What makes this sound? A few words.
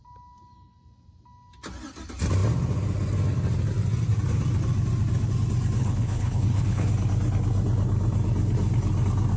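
car engine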